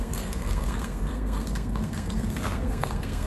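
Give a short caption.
Light rustling and small clicks of hands handling a plastic toy package as it is opened, over a steady low hum.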